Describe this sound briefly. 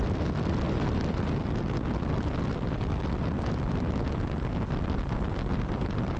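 Steady wind rush on the microphone of a BMW S1000XR motorcycle riding at speed, with the bike's engine and road noise blended into it.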